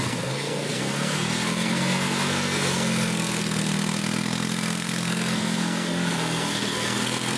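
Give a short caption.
Polaris ATV engine revving up and easing off over and over as the quad spins donuts on ice.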